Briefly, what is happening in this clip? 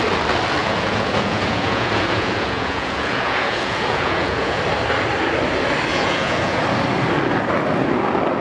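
Lockheed Martin F-35 fighter's Pratt & Whitney F135 jet engine.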